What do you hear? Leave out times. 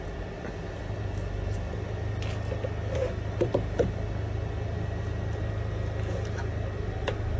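Laser-loosened back glass of an iPhone 11 clicking and snapping as a hand pick chips it off the frame.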